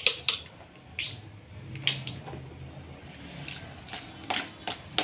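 Sharp taps and knocks of kitchen utensils against a mixing bowl: four quick taps as batter is knocked off hand-mixer beaters, then a spatula tapping and scraping the bowl about once a second while cake batter is poured into a baking tin.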